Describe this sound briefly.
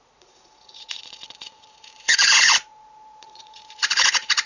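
High-voltage arc drawn from a homemade transformer driven by a ZVS driver, crackling and hissing in loud irregular bursts.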